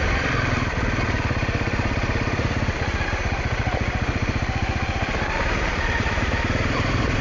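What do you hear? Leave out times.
Honda CRF250L's single-cylinder four-stroke engine idling with an even pulse.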